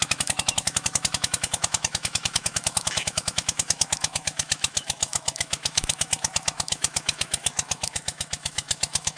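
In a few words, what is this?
diesel engine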